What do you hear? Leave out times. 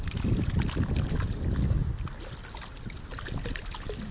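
A small hooked fish splashing and thrashing at the water's surface as it is played in and netted, with low rumbles of wind buffeting the microphone that swell and fade.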